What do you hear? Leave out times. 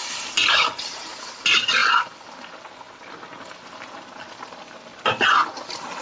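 Metal spatula scraping and stirring a simmering duck adobo in a wok.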